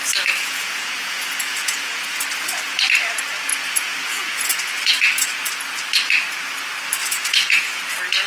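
Dog-training clicker clicked six times at irregular intervals a second or two apart, each a sharp double click of press and release. The clicks are being charged, each one marking a treat given to the dog.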